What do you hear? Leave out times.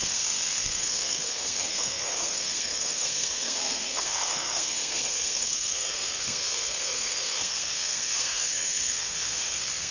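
Compressed-air spray gun with a canister, hissing as it blows a fine mist of cleaning liquid over a truck engine.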